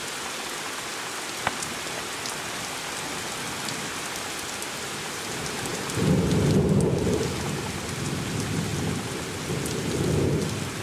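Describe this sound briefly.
Steady rain from a spring thunderstorm, with a few sharp drops ticking on a surface.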